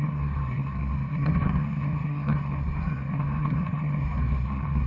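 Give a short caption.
Duramax diesel pickup engine running near idle, heard close up from the hood.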